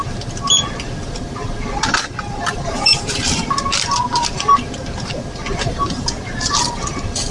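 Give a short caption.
Groceries being handled and scanned at a self-checkout: packaging rustling and items knocking down.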